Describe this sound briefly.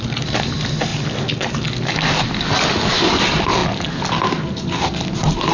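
A corgi gnawing on a raw meaty bone: irregular crunches, clicks and scrapes of teeth on bone.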